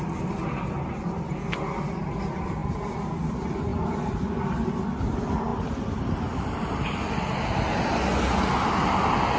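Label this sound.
traffic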